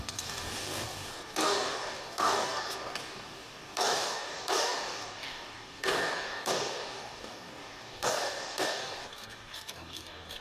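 Eight heavy hammer blows on metal, struck in pairs about two seconds apart, each ringing out for about a second.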